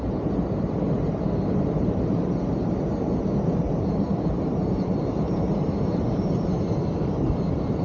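1/16-scale WPL C24 RC truck driving over stone paving: a steady rumble from its tyres and drivetrain, with a faint high electric-motor whine that rises and falls with the throttle.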